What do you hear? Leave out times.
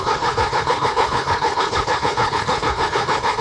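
Rebuilt Volvo B230FK redblock four-cylinder being cranked over by its starter motor on its first start attempt after the rebuild.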